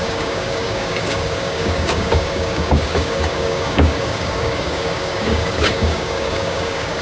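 Handling noise from a plastic-bodied disc sander being assembled by hand: scattered light clicks and a few knocks, the loudest about four seconds in, over a steady background hum.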